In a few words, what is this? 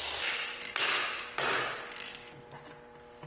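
hammer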